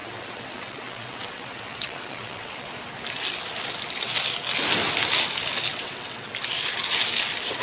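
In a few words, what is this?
plastic bag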